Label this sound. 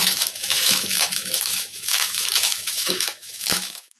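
bubble wrap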